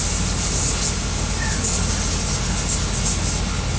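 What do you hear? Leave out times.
Voron CoreXY 3D printer printing at high speed, around 400 mm/s with 7k acceleration: a steady whirring hiss over a low hum and a thin steady tone, broken by quick high-pitched rasps as the toolhead darts back and forth.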